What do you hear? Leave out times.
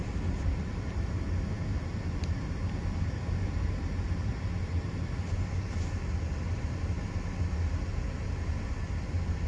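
Steady low rumble of road and tyre noise inside the cabin of a moving Mazda CX-30, with the engine turning at low revs.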